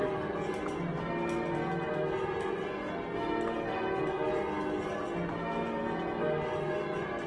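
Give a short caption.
Bells ringing together in a dense, overlapping peal, their tones sustained and blurring into one another at a steady level.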